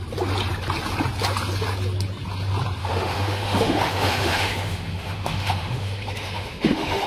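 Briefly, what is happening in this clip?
Water splashing as fish thrash in a net being hauled through a shallow pond.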